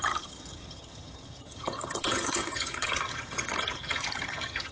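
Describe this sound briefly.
Tea pouring from a ceramic teapot into mugs: a splashing trickle in several spells as each mug fills, with a few light knocks in between.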